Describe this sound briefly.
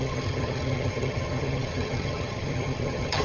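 Kitchen range-hood fan humming steadily.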